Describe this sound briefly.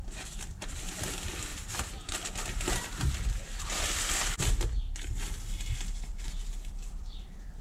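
Thin plastic bag sheeting and masking tape crinkling, rustling and peeling as the masking is pulled off a freshly painted model boat hull.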